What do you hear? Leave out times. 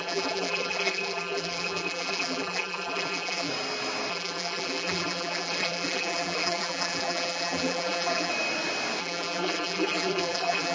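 Vacuum cleaner motor running steadily: an even rushing hiss with a few thin, steady whining tones held above it.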